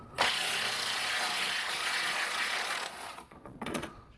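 Cordless Milwaukee M12 Fuel impact wrench running for about three seconds, breaking loose and backing out a Loctited 18 mm strut-to-knuckle bolt; a short tool noise follows.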